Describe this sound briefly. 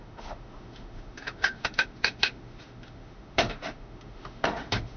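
Scattered small clicks, taps and rustles of hands handling a folding pocket stove, foil and a solid fuel tablet on a wooden table.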